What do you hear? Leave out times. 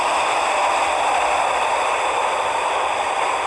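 N-gauge model of a JR Hokkaido KiHa 183 diesel railcar running along the layout track.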